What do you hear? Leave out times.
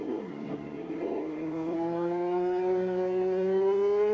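BMW S1000RR's inline-four engine under way, its revs climbing under acceleration and falling off again in long repeated waves, with a few abrupt breaks in pitch.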